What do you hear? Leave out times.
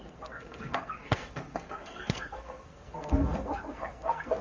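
Young chickens clucking and peeping softly in short, frequent calls while they feed. Sharp clicks are scattered throughout.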